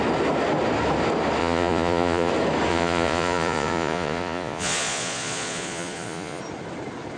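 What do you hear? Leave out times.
Passenger train coaches passing at speed: a loud, steady rush of wheels on rail with a clickety-clack.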